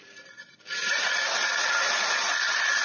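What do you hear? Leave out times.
Electric drill spinning a small wire cup brush against a metal rifle part, scouring its surface clean.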